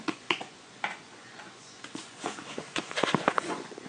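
Handling noise: scattered faint clicks and taps as small plastic toy figures are picked up and moved by hand, with a quicker run of taps near the end.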